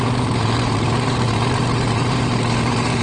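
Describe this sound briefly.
Dragster's engine idling steadily and loudly close to the microphone while the car waits.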